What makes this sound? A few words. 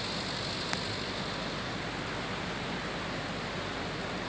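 river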